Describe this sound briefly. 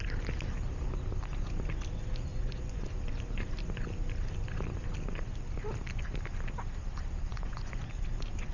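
Domestic cat chewing and smacking on a snack close to the microphone.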